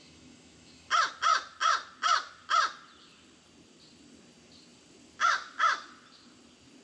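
A crow cawing: five caws in quick succession, then two more about two and a half seconds later.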